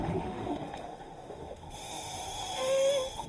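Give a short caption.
Scuba diver's regulator breathing, recorded underwater: three hissing inhalations and, between them, several rumbling bursts of exhaled bubbles, repeating at a slow breathing pace.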